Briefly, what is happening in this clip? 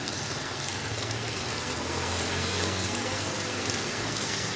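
Steady background rumble like vehicle noise, with a few faint light clicks as a saw chain is handled and fitted onto a chainsaw bar.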